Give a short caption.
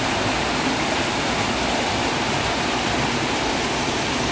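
Heavy rain falling steadily: a dense, even hiss of drops striking water and ground.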